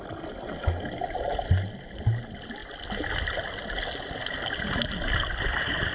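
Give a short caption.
Muffled underwater noise from a camera beneath the surface: a steady wash of water sound with some gurgling.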